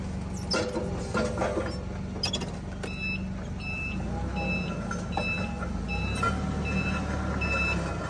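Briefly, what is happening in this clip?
Forklift engine running while it drives.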